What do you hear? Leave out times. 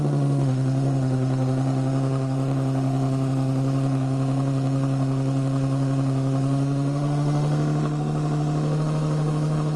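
Nissan 370Z's 3.7-litre V6 with its mufflers deleted (straight-pipe exhaust) starting.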